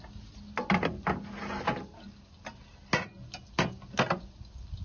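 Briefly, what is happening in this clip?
Sliced red peppers sizzling as they stir-fry in a hot steel wok on a wood-burning cast-iron stove, with a metal slotted spoon clanking and scraping against the wok.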